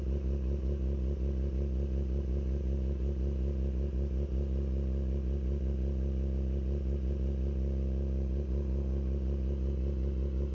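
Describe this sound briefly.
Sport motorcycle engine idling steadily.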